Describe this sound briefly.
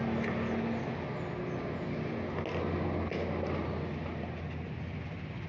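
Motorcycle engine running on the move, under a steady rush of road and wind noise.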